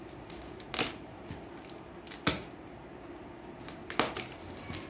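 Packing tape and cardboard being cut and pulled open on a parcel: three sharp cracks of tape and card giving way, about a second and a half apart, with smaller scratches and ticks between them.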